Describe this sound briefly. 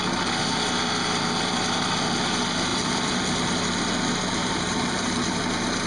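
Wood lathe running steadily while a hollowing gouge cuts the inside of a small green pear-wood bowl: a steady motor hum under the continuous hiss of the cut.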